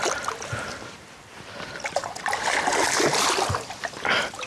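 A hooked bass splashing at the water's surface beside the boat as it is scooped into a landing net. The splashing comes in irregular bursts, heaviest in the middle, with one sharp splash near the end.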